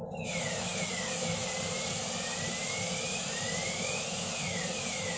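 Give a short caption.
A railway coach's smoke detection and alarm system sounding its alarm.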